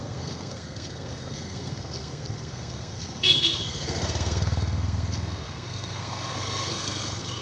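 Motorcycle engine passing close by, swelling and fading, with a short horn toot just before it, over a steady hum of road traffic.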